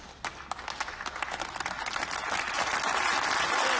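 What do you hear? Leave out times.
A large audience applauding.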